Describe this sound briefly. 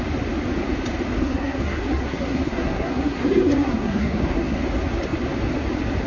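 Steady road and engine rumble inside a moving car.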